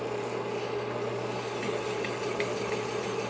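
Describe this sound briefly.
Sunnen honing machine running with a steady motor hum as its hone mandrel spins.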